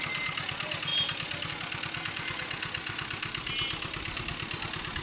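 A small engine idling with a steady low chugging pulse, with a few brief high peeps over it.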